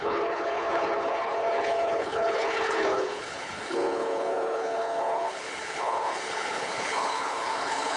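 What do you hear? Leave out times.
Amtrak passenger train passing at speed while its locomotive's chime horn sounds for the grade crossing in long blasts with one short one.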